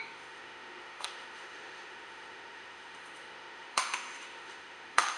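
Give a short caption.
Irregular clinks and knocks of a utensil against ceramic bowls as whipped cream is scraped from one bowl into another.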